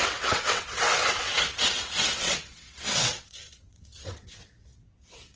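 A cardboard mailer package being torn open by hand. A long rip runs for about three seconds, a second short rip comes about three seconds in, then there is quieter rustling of card.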